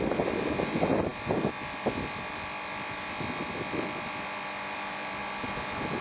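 Wind buffeting the microphone for about two seconds, then a steady electrical hum with several even tones from the mains transformer rig that powers the battery test.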